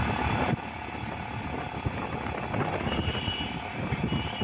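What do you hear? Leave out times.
A moving auto-rickshaw running steadily along a city road, with engine, road and wind noise and a constant whine.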